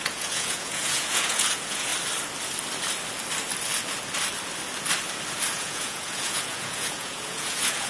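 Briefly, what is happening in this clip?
Tissue paper rustling and crinkling in many small irregular crackles as the folded layers of a paper flower are pulled apart and fluffed up.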